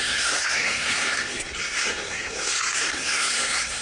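Footsteps through dry grass and sand, with grass rustling, against a steady outdoor hiss of bush ambience.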